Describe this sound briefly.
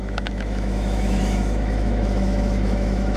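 Grapple truck's engine running with the knuckle-boom loader's hydraulics working, a low rumble under a hydraulic whine whose pitch shifts as the boom and grapple are moved.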